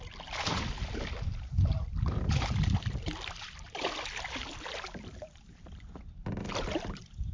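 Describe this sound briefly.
Irregular bursts of water splashing and sloshing around a small fishing boat.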